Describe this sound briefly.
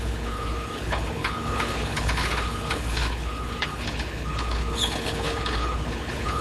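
Komatsu WB93R backhoe loader's reversing alarm beeping steadily over its running diesel engine.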